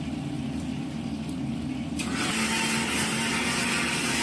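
Electric mixer grinder switched on about two seconds in, its motor whirring loudly with a faint steady whine as it grinds onions briefly to a coarse paste.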